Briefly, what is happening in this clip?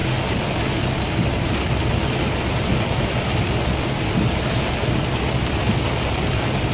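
Heavy rain pelting a car's windshield with tyre and engine drone from inside the moving car.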